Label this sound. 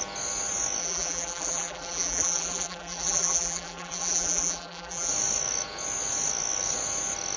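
insect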